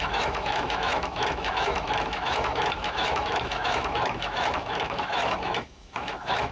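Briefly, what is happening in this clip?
Hand-cranked Chinese patcher sewing machine stitching leather: rapid clicking and clatter of the needle and feed mechanism in runs as the handwheel is turned.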